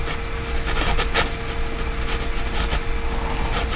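Metal crochet hook working acrylic yarn: soft scratching and light ticks as single crochet stitches are pulled through, over a faint steady hum.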